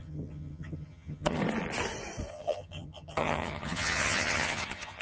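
Handheld aerial firework going off. A sharp bang about one and a half seconds in starts a hiss, then a crack comes a second later, and from about three and a half seconds a longer loud crackling burst follows.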